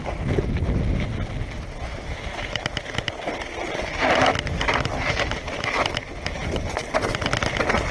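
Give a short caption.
Mountain bike rolling down a rough dirt-and-gravel trail: tyres crunching over loose ground and the bike rattling and knocking over bumps.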